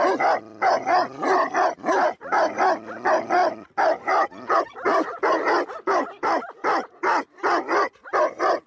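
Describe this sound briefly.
Several Tibetan Mastiffs barking without pause, in rapid overlapping barks.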